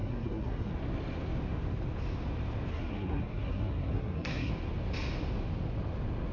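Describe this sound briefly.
Motor scooter riding along city streets.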